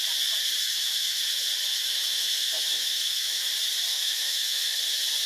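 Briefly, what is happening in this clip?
Steady, high-pitched drone of a forest insect chorus that does not change in pitch or loudness.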